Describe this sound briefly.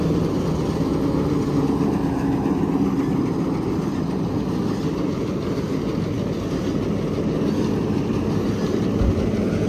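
Tractor engine running, driving a PTO-powered straw reaper; a loud, steady mechanical din.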